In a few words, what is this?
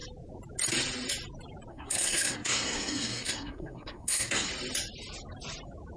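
telephone dial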